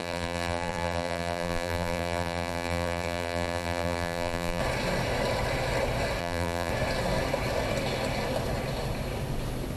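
Steady rushing noise over a low hum, breaking off in a brief dropout just before the end.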